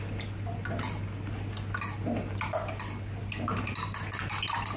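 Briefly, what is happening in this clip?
A metal utensil beating eggs and milk in a ceramic bowl, clicking against the bowl's sides with each stroke.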